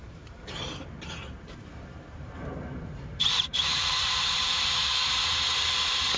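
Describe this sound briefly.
Handheld red cordless power tool running against the engine block. It starts with scattered clicks and knocks of tool handling.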